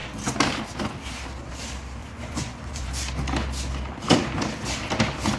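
Paper takeaway bag rustling and crinkling as cardboard food boxes are taken out of it and handled, in an irregular run of crackles with a few louder rustles.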